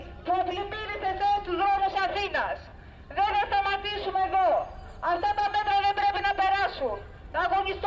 Athens. Call for protest - Platia Syntagmatos. 06.05.2010